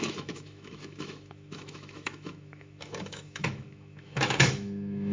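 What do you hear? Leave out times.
Clicks and knocks of a plastic container and microwave door being handled.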